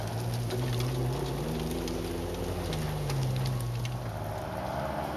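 Jeep engine revving hard under load on a steep dirt hill climb. The pitch rises and falls a few times and eases off about four seconds in, over a noisy rush with scattered sharp ticks.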